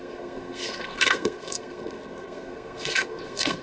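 Paper and packaging being handled: a few short, sharp rustles, the loudest about a second in and two more near the end.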